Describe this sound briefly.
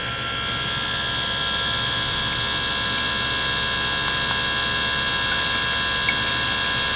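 Small water-circulation pump and ultrasonic transducer running in a water-filled jug. They make a steady high-pitched whine of many tones over a hiss. Some tones drift slowly in pitch, and the level gently swells and fades.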